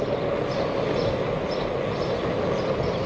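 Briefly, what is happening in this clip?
Bicycle riding on asphalt: a steady rush of wind and tyre noise, with a low hum that drifts in pitch as the speed changes and a couple of sharp clicks.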